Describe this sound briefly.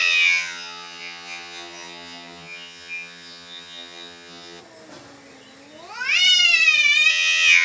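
Two domestic cats yowling at each other in a territorial standoff.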